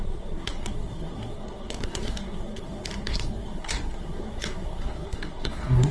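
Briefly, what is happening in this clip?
Irregular clicks of a computer mouse and keyboard while a 3D model is being edited, over a faint steady hum.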